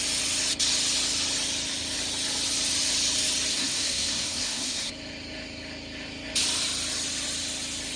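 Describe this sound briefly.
Gravity-feed paint spray gun on a compressed-air hose hissing steadily as it lays paint on a bus panel.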